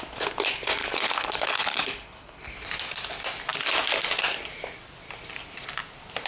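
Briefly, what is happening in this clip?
Clear plastic bag crinkling as it is handled and opened.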